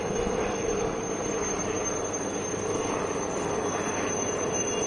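HAL Chetak (Alouette III-type) helicopter close overhead: steady rotor and turbine noise with a thin high whine held above it.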